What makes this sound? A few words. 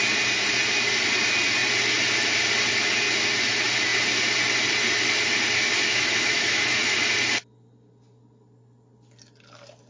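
blender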